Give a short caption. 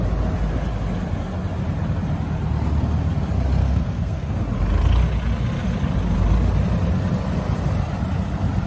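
Kubota DC-60 combine harvester's diesel engine running steadily.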